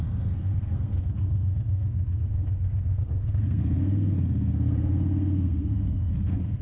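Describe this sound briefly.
A vehicle's engine running steadily from on board, with a heavy low rumble, its pitch rising and falling a little with speed.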